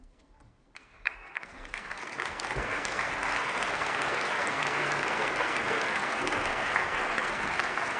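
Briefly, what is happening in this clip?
Concert audience applauding.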